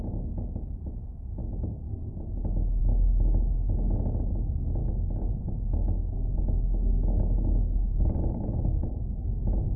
Klykunai, Lithuania, metallic watertower
Working metallic watertower. Recorded with a pair of contact mics and geophone.
Anykščių rajono savivaldybė, Utenos apskritis, Lietuva